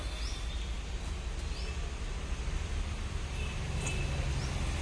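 Outdoor background: a steady low rumble, with a few short high chirps from small birds.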